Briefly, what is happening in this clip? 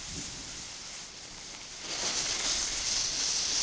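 Rushing noise of sliding downhill on snow.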